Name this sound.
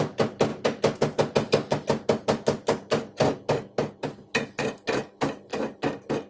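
chipping hammer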